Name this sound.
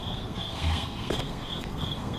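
cricket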